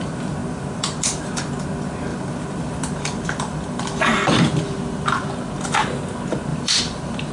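Scattered small plastic clicks and taps from a GoPro camera and its batteries being handled and swapped, with a slightly heavier knock about halfway through.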